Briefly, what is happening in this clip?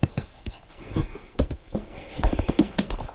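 Typing on a computer keyboard.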